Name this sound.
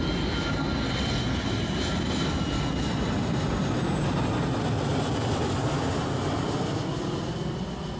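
jet aircraft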